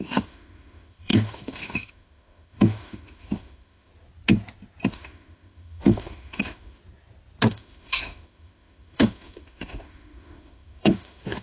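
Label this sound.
tool strikes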